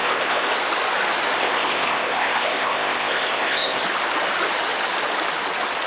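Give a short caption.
Fast, swollen river current rushing steadily past the bank, with a few brief sharp ticks now and then.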